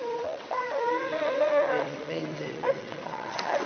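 A high, wavering voice-like cry lasting about two seconds early on, followed by a few faint clicks.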